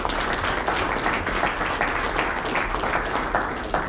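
Audience applauding: many people clapping together in a steady, dense patter.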